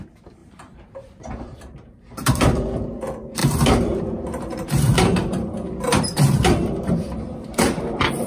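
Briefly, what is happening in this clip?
Picture-frame miter chopper cutting a wood strip to a 45-degree miter: a few light knocks as the strip is set against the fence.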